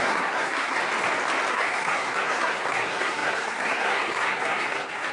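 Audience applauding, a dense steady patter of many hands clapping that dies down near the end and then cuts off abruptly.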